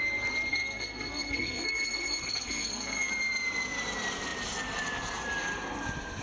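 A de Havilland Vampire jet flying past, its engine whine high and steady over a low rumble. About two-thirds of the way through the whine drops in pitch as the jet passes and moves away.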